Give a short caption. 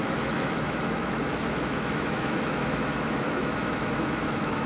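The truck's 6.4-litre Power Stroke V8 diesel running steadily, powering the hydraulics while the bucket boom is moved, with a steady hum and a faint whine.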